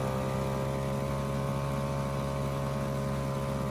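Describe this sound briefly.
A 1967 Bolens Diablo Rouge's engine running under load as the machine is ridden.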